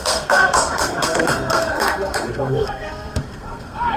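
Hand clapping in a steady, even rhythm, about four claps a second, that stops about two and a half seconds in, with voices calling out around it.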